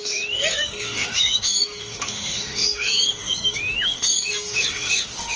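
Chorus of many birds chirping and calling at once, a dense run of short overlapping rising and falling whistles, over a faint steady low hum.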